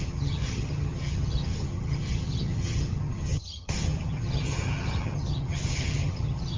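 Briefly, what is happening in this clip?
Outdoor ambience of birds chirping and calling over a steady low rumble.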